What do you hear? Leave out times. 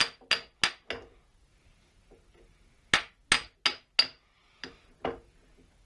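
A small copper-headed mallet tapping a round metal part into place on a lathe carriage.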